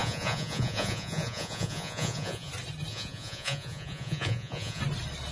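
A hand-held scrubber rubbing and scraping over aquarium glass in irregular strokes, working off dried algae and salt crust loosened with acid. Two sharp clicks come about three and a half and four and a half seconds in.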